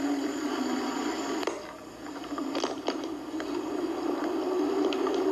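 Car's road and engine noise from dashcam footage, played back through computer speakers as a steady low drone. A sharp click comes about one and a half seconds in and two more a second later.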